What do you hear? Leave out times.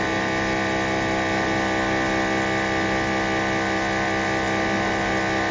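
Built-in vacuum pump of an OM-518Plus LCD separator machine running with a steady hum, holding the screen down on the heated plate.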